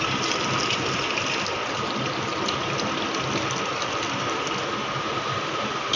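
Curdled milk, soft chhena curds and whey, poured into a cotton cloth lined strainer: a steady gush of liquid splashing and draining through the cloth.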